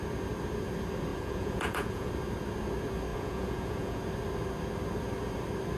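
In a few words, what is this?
room tone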